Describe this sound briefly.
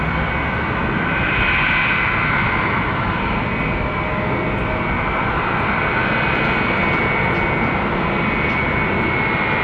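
Four jet engines of a Boeing 747 freighter running at taxi power.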